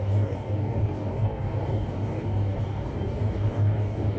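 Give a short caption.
Indoor skydiving wind tunnel running at flying speed: the steady roar of the rushing air and the fans, with a deep, slightly pulsing hum underneath, heard through the glass wall of the flight chamber.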